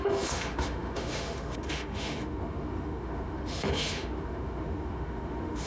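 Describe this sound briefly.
Kitchen knife cutting cherry tomatoes on a wooden chopping board.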